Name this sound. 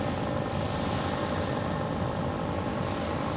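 engine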